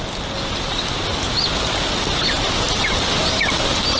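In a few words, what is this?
bird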